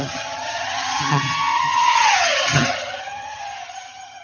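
FPV quadcopter's brushless motors spinning Dalprop folding propellers, a high whine that climbs with throttle, peaks about two seconds in, then drops and levels off. Airy propeller and wind hiss rides on top and fades as the drone eases off.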